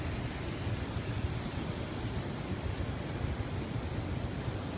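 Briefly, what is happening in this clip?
Niagara's Horseshoe Falls pouring into the gorge: a deep, steady, unbroken rush of falling water.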